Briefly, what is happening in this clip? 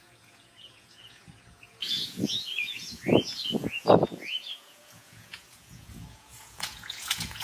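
Birds calling.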